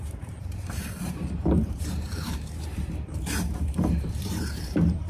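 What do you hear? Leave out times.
Cloth tape being pulled off its roll in irregular rasping strips and wound tightly around a curved tube, with a few sharp knocks as the tube and roll are handled. A steady low hum runs underneath.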